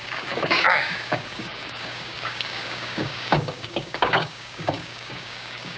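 Dull knocks and thumps from a heavy burlap sack of cannonballs being hefted and handled on wooden boards, several in quick succession past the middle.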